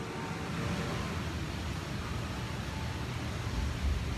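Steady rushing noise of an indoor boat ride, with a low rumble underneath.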